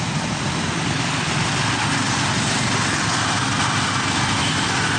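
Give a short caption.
Steady outdoor background noise.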